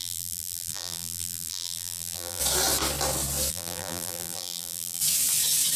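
Fried rice being stir-fried in a metal wok, sizzling, while a metal spatula scrapes and turns it in repeated irregular strokes.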